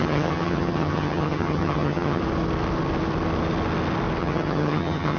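Helicopter in flight, its engine and rotor running with a steady hum, heard from a camera mounted on the aircraft's exterior.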